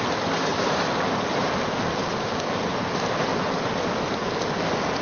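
The Ganga river in flood, its fast, turbulent water rushing steadily.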